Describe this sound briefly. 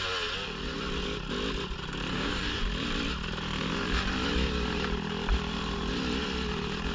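1997 Honda CR250's single-cylinder two-stroke engine revving up and down as the dirt bike is ridden over a rough trail, with clattering and a few sharp knocks.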